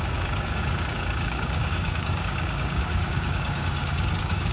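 A tractor engine running steadily, with a low, even note and no change in speed.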